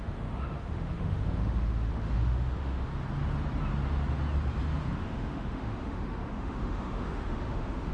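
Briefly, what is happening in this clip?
Road traffic on a wet town street: a low rumble that swells and fades as cars pass.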